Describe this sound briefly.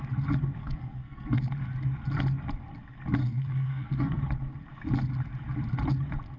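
Water rushing along the hull of a men's pair racing shell, with wind on the hull-mounted microphone.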